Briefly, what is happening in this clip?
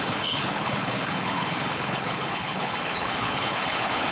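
Isuzu Giga FVR truck's diesel engine running steadily as the truck creeps over a level crossing, mixed with road traffic noise and a few short clicks.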